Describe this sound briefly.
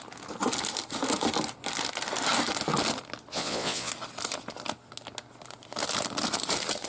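Clear plastic bags holding plastic model-kit parts runners crinkling and rustling in irregular bursts as they are handled, along with paper sheets being handled.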